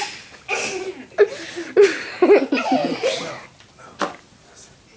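Kids giggling and snickering in several breathy, stifled bursts over about three and a half seconds, with one short snicker a little later.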